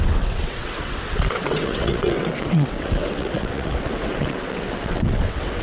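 Wind buffeting the microphone over small waves lapping on a gravel and rock shoreline, with a few light clicks and knocks about one and a half to two and a half seconds in.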